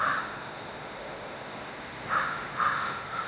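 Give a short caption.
A bird cawing: about ten short, harsh calls, some single and one quick run of about five.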